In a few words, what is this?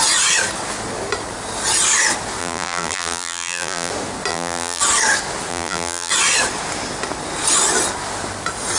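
knife strop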